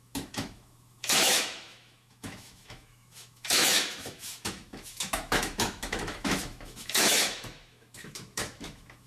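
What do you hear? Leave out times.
Milwaukee cordless 16-gauge finish nailer firing nails into wooden window trim.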